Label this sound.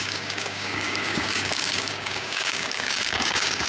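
plastic wrap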